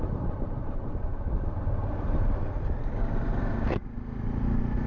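Motorcycle on the move: engine running under a steady rumble of wind and road noise. A sharp click about four seconds in, after which the sound turns thinner.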